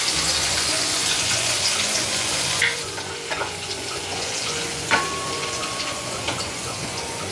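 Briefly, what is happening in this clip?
Hot ghee sizzling in a metal kadhai over cumin seeds and freshly added green chilli paste.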